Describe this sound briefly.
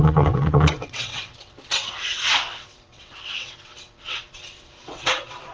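A steel tape measure retracting.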